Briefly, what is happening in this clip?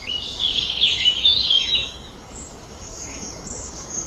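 A songbird singing.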